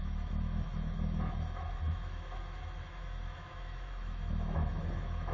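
John Deere 310D backhoe's diesel engine running with a steady low rumble.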